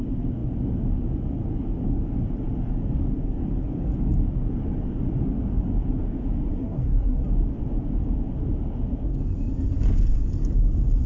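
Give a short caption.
Car driving along a road, heard from inside the cabin: a steady low rumble of engine and tyres.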